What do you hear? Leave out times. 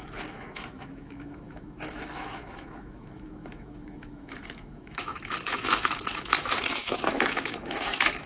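Jeep Cherokee key fob and its key ring handled by hand: scattered small plastic clicks and key jangling.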